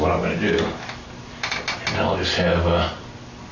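A man talking quietly or muttering to himself, with a few sharp clicks about one and a half seconds in.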